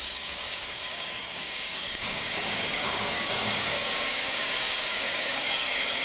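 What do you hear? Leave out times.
Rotary rinsing, filling and capping machine for 5- and 10-litre bottles running.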